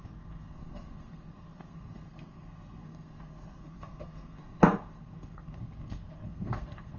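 Grated cheese being sprinkled by hand from a small glass bowl into a pot of risotto: faint scattered ticks and rustles over a steady low hum, with one sharp knock a little past four and a half seconds in, as the bowl or utensil strikes against the pot.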